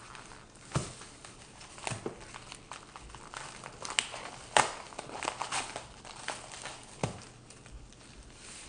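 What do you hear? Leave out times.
Hands tearing open a mailed package of sports cards: the packaging crinkles, rustles and tears in irregular bursts, with sharp crackles and clicks.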